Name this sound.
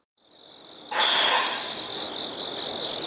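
insect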